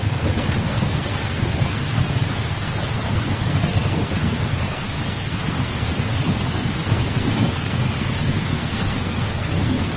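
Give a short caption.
Heavy rain falling steadily under a continuous low rumble of thunder.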